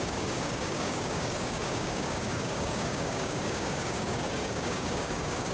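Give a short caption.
Manavgat Waterfall, a wide, low cascade pouring over a rock ledge into the river, rushing with a steady, dense hiss of falling water.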